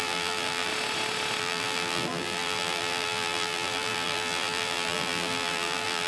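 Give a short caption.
Steady cockpit noise of an Embraer Legacy 600 taxiing.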